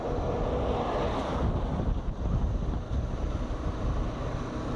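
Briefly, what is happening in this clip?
Honda XR 250 Tornado's single-cylinder four-stroke engine running on the road with wind noise over the microphone.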